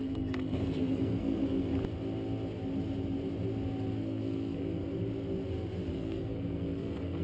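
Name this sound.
outboard motor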